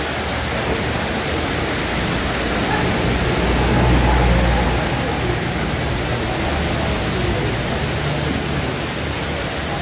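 Steady hiss-like noise with indistinct voices murmuring underneath, swelling slightly about halfway through.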